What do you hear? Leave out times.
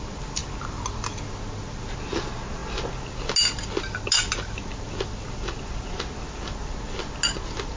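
Chewing and biting on pomegranate seeds, with a metal spoon clicking against a glass bowl.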